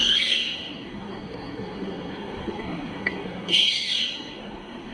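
Alexandrine parakeet giving two loud squawks about three and a half seconds apart, with a single sharp click between them, over a steady low hum.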